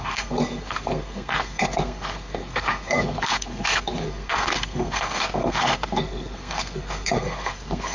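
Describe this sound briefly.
Biscuits being picked out of plastic packaging trays and dropped into a large glass jar: many light, irregular clicks and clinks of biscuit on glass and plastic.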